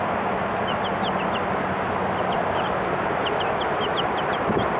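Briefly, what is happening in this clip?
Flock of White Leghorn hens making many short, high calls over a steady background hiss.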